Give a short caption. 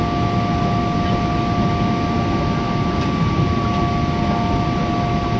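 Boeing 777-200 jet engines heard from inside the cabin over the wing.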